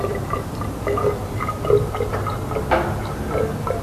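Water poured in a thin stream from a small beaker into a narrow measuring cylinder, heard as faint, irregular drips and small plinks as the cylinder fills.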